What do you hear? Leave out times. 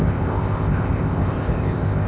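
City park ambience: a steady low rumble of distant traffic.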